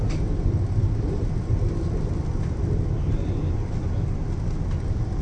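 Hyderabad Metro train running on an elevated track, heard from inside the coach: a steady low rumble, with one faint click about half a second in.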